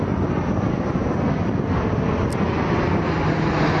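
A C-130 Hercules four-engine turboprop flying overhead: a steady drone of engines and propellers with rushing noise, and a low steady tone standing out near the end.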